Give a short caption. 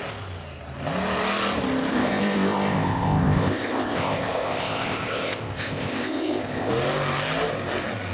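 Monster truck engine running steadily.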